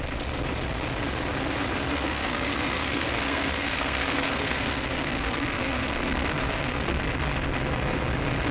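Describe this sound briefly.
Ariane 5 rocket launching, its main engine and twin solid rocket boosters firing.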